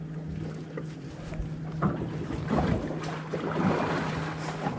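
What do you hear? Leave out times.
A boat's steady low hum with water lapping against the hull, and scattered sharp clicks and knocks as an angler reels in a fish.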